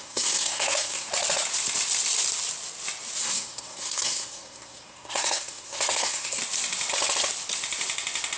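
Airsoft guns firing short full-auto bursts: clusters of rapid clicks, about ten bursts with a quieter gap a little past the middle.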